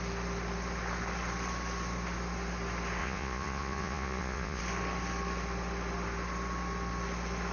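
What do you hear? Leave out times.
Steady drone of an idling engine, with a constant low hum and several steady tones.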